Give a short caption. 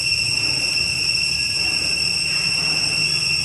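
Steady, high-pitched insect chorus ringing without a break, over a faint low rumble.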